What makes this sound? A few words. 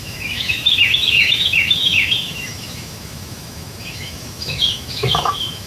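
bird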